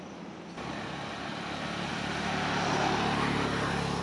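A motor vehicle passing on the road: tyre noise and a low engine hum come in suddenly about a second in, then swell and are loudest in the second half.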